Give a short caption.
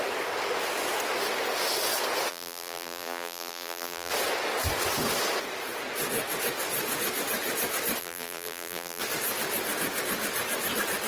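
Steady sound of a shallow stream running. In the first part, dry branches and leaves rustle and crack as they are handled.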